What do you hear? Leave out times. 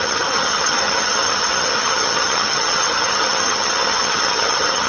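Electrolux Well Q6 cordless stick vacuum running with a steady high whine and hiss. It keeps running without cutting out now that its turbo nozzle's brush roll has been cleaned and unstuck.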